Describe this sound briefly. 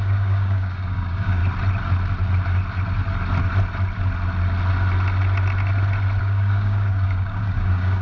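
Briggs & Stratton LO206 single-cylinder four-stroke kart engine running hard under racing load, heard up close from the kart's front fairing. The note stays steady, with slight dips now and then as the kart goes through the corners.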